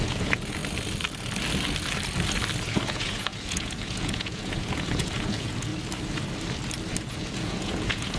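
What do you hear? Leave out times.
Mountain bike riding over a dirt singletrack, heard up close from the bike: continuous rumble and crunch of knobby tyres on packed dirt and dry leaves, with frequent clicks and knocks from the bike rattling over the bumps.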